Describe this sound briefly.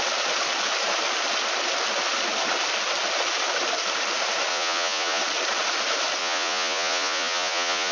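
Garden waterfall: water falling in a thin curtain off a rock ledge and splashing onto rocks and the pool below, a steady, even rush with little deep rumble.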